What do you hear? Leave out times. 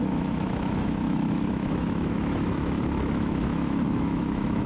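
Onboard sound of a Briggs & Stratton LO206 kart's single-cylinder four-stroke engine racing at speed, its pitch climbing and dropping several times as it revs up and slows.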